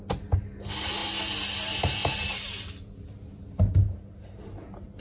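Hands handling a laptop's bottom case during disassembly: a few sharp clicks, then a hiss-like scrape lasting about two seconds, and a single knock about three and a half seconds in.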